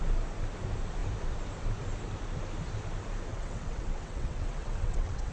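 Steady even rush of the Clare River flowing over rocks, with an irregular low rumble on the microphone.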